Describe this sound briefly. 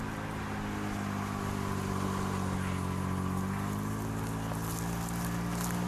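Vehicle engine running steadily at low speed.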